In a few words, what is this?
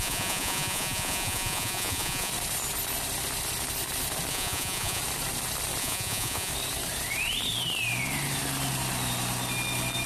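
truck engine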